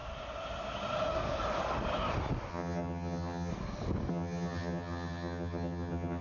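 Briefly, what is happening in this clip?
A pair of Class 86 electric locomotives hauling a container freight train pass at speed.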